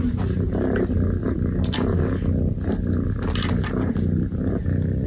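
Kitten purring steadily as it chews and licks a wall-mounted catnip ball toy, with scattered sharp clicks as it bites at the toy.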